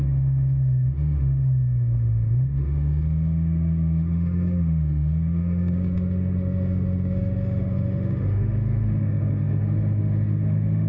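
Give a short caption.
ATV engine running under way.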